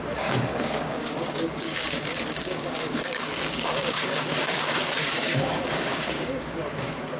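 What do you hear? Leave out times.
Foil card-pack wrappers and plastic card sleeves crinkling as trading cards are handled, in two stretches.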